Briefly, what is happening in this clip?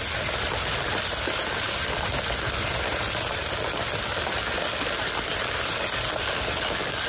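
Capsicum and tomato frying with spices in a pan.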